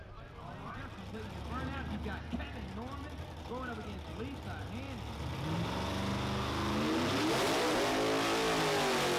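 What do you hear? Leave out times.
Drag-race car engines at high revs.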